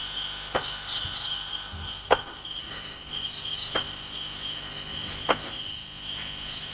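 Crickets and other night insects chirping steadily, with a higher three-note chirp repeating every two to three seconds. Faint short clicks come about every second and a half.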